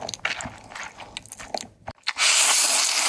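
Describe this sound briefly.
A mouth eating ramyeon close to the microphone.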